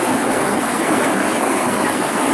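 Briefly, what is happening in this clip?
River water rushing steadily, an even flowing noise without pauses.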